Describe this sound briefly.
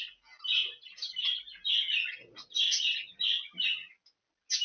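Budgerigars chattering: rapid chirping and warbling calls in quick bursts with short pauses, going on almost without a break.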